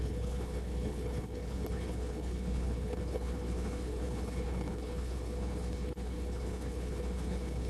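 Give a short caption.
Boeing 757-200's twin jet engines at takeoff thrust, heard inside the cabin over the wing: loud, steady engine noise with a held mid-pitched tone and a deep rumble.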